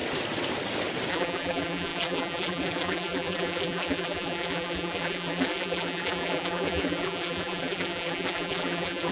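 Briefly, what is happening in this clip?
Waterfalls pouring into a river and the river running over rocky rapids: a steady, unbroken rush of water.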